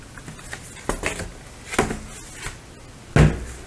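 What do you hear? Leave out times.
A Monopoly box and its plastic money tray being handled on a wooden table: scattered light clicks and rattles of plastic and cardboard.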